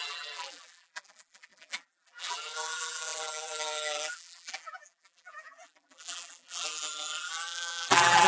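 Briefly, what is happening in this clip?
Corded jigsaw cutting a curve in a wooden bench leg, run in several short bursts with its motor pitch wavering up and down.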